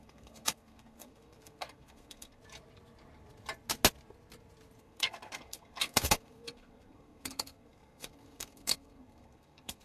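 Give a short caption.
Scattered light clicks, knocks and metallic clattering of tools and parts being handled and set down on a concrete floor.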